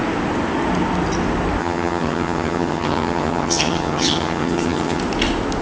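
Close-up eating sounds: wet sucking, lip smacks and chewing as sauce-covered boiled shrimp and fingers go to the mouth, with a few sharp wet clicks around three and a half to four and a half seconds in. A steady background hiss runs underneath.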